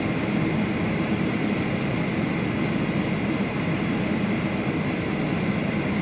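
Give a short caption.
Steady in-flight cabin noise of a Boeing 737 airliner: the even drone of the jet engines and airflow heard inside the cabin, with a thin steady whine above it.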